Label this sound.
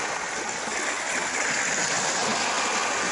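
water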